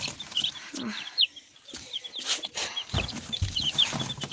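Baby chicks peeping: many short, high cheeps in quick succession, with a few knocks and soft thuds from handling in the straw.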